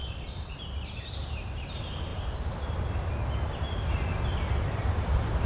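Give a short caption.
Birds chirping in short rapid phrases over a low rumbling noise that slowly grows louder.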